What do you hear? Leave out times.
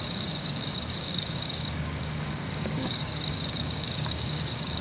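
Evening insect chorus.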